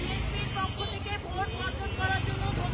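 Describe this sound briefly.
Several people talking at once on a busy street over steady road-traffic noise with a low rumble.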